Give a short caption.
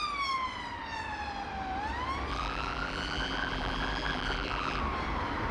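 British emergency-vehicle sirens in use.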